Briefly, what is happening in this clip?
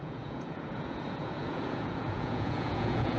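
A freight train hauled by a JNR-type EF65 electric locomotive approaching from a distance.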